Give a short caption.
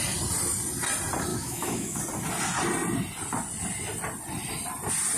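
NGG16 Garratt steam locomotive hissing steam as it moves slowly past, with a low rumble underneath.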